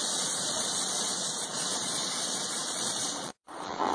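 Compressed-air spray gun spraying the underside of a car body: a steady hiss that cuts off abruptly about three and a half seconds in.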